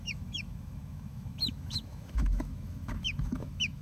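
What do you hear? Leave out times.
Mallard ducklings peeping.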